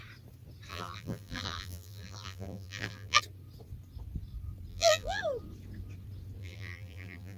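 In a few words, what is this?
animal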